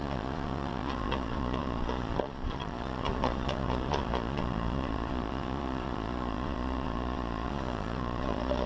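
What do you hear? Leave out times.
Kubota B2650 compact tractor's three-cylinder diesel engine running steadily as it drives the BH77 backhoe's hydraulics.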